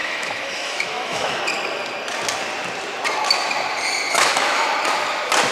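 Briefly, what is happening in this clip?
Badminton rally.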